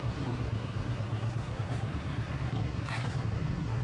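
A steady, low, pulsing rumble like an idling engine or motor.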